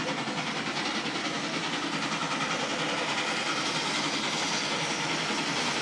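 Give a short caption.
NSWGR 59 class 2-8-2 steam locomotive 5917 approaching and passing with its train.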